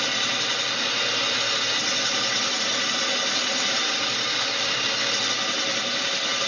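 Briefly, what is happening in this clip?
Metal-turning lathe running, its chuck spinning a round metal bar while the cutting tool works the bar's end face. The sound is a steady mechanical drone with several steady whining tones.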